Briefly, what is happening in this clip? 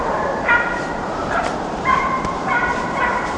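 Several deer-hunting dogs baying at a distance in repeated, overlapping calls as they run a deer's trail, over a steady hiss of wind and rain.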